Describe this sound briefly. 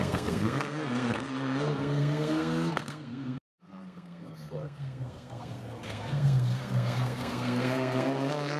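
Rally cars accelerating hard past the stage in six short segments, each broken off abruptly. Each engine climbs in pitch and drops back at every gear change.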